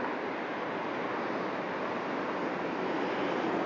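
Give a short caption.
City traffic: steady tyre and road noise from cars driving along a busy street.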